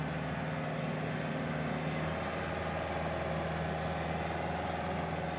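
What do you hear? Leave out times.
Kubota L1-285 tractor's diesel engine running steadily, its note shifting slightly a couple of times.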